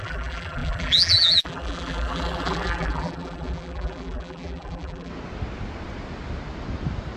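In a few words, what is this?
motorcycle wind noise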